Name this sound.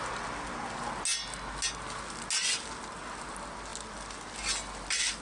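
griddle frying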